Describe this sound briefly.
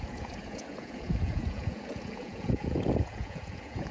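A shallow brook running over stones, with gurgling as a soft plastic flask is held under the water and fills.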